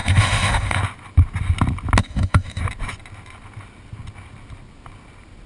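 A rock climber's gear and body knocking and scuffing close to a body-mounted camera: a cluster of sharp clacks and rubbing noise from about half a second to three seconds in, then settling.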